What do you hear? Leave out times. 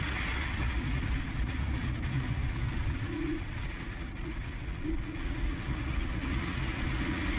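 BMW car driving fast, with steady wind and road noise rushing over the camera mounted on the car's side.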